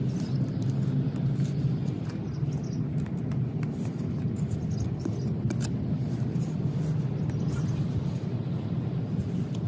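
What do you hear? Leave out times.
A knife and a pointed wooden stick scraping and digging into clay soil: many small scratches and clicks.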